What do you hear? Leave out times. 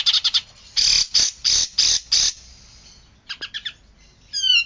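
Caged songbird singing in bouts of fast, rapidly repeated notes and trills, with a few harsher rattling bursts and short pauses between bouts.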